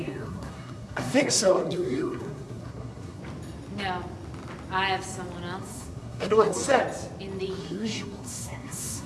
Montreal: Cazalet Theatre - Cazalet Theatre
equipment used: Audio Technica 853a
stereo recording of two actors rehearsing for their performance of Play n 27, put on by the concordia theatre department
QC, Canada, 3 May 2009